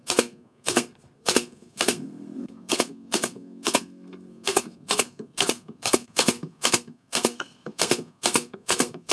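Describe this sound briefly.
Pneumatic brad nailer driving brads into a pine slat frame.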